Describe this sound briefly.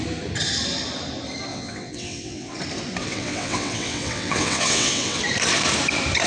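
Badminton play in a large hall.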